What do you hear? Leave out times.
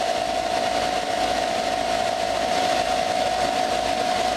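Small CNC lathe turning a steel axle under flood coolant: a steady high motor whine over the hiss of cutting and coolant spray.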